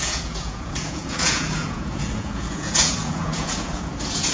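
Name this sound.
handling noise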